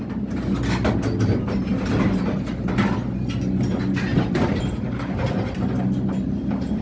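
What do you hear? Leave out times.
Excavator's diesel engine running steadily under hydraulic load, with frequent metal clanks and scrapes as its shear attachment grabs chopped-up steel roo bars (vehicle bull bars) and drops them into a skip bin.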